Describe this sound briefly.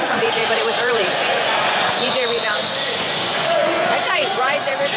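Basketball dribbled on a hardwood court, with sneakers squeaking in many short rising and falling squeals and background voices from players and onlookers.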